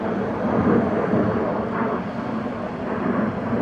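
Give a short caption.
MiG-21UM jet's single Tumansky R-11 turbojet engine, a loud rough jet noise as the aircraft flies overhead.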